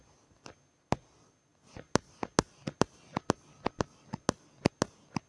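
Typing on a smartphone's touchscreen keyboard: a run of short, sharp clicks, a few spaced out at first, then a quicker patter of about four a second from around two seconds in.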